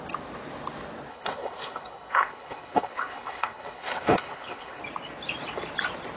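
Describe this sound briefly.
Close-up chewing of leafy salad greens, with soft crunching and small wet clicks throughout.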